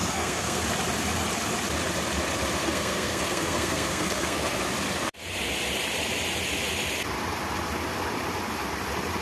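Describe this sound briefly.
Steady rush of a rocky mountain stream spilling over small cascades, with two very brief dropouts in the sound.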